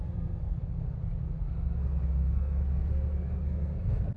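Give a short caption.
Truck engine running as the truck drives, heard from inside the cab as a steady low drone.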